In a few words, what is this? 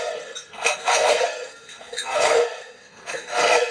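cowbells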